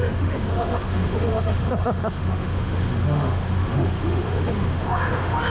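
Steady low drone of a small harbour ferry's engine, with people talking indistinctly over it.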